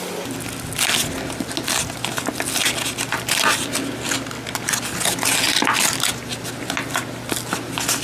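Pleated paper cupcake wrapper crinkling in the fingers as it is tugged at and the soft foam squishy inside is squeezed, in scattered sharp crackles with short gaps between them.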